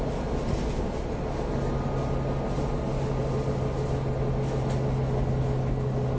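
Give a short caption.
Volvo B9TL bus's diesel engine and drivetrain running with a steady low drone, heard from inside the passenger saloon. A fainter steady whine sits above it.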